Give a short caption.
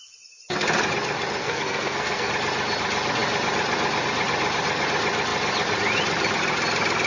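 Water flowing from a miniature water pump through a tube into a small toy tank.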